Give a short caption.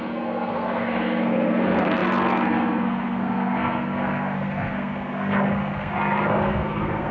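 Packard Merlin V-12 engine of a P-51D Mustang making flying passes, running hard with a whistling note, its pitch sliding up and down several times as the fighter flies past.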